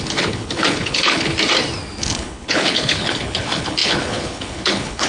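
Horizontal window blinds being tilted, the slats clicking and rattling softly in a scatter of light, irregular clicks.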